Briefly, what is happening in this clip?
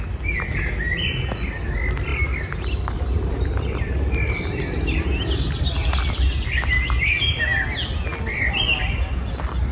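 Birds chirping and singing in many short, overlapping phrases, with a steady low rumble underneath.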